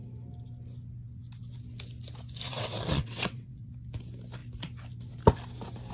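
A paper mailing envelope being torn open by hand, with a tearing rasp about two and a half seconds in, a single sharp tap near the end, and paper rustling after it.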